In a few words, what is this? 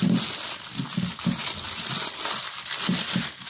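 plastic bag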